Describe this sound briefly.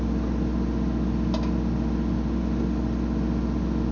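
Hydraulic excavator's diesel engine running steadily, heard from inside the operator's cab, with a few faint clicks.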